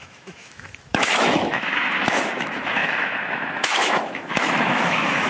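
Two loud shotgun shots at a flushed pheasant, about two and a half seconds apart, each trailing off in a long rolling echo.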